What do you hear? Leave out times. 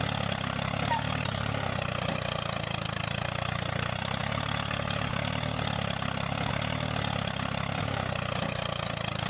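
Tractor engine running steadily, with a few brief dips in level.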